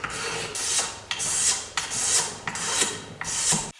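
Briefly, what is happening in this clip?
Hand-shaping a birch axe handle with a file and sandpaper: repeated back-and-forth scraping and rubbing strokes on wood. The sound changes abruptly several times as the work is cut between short clips.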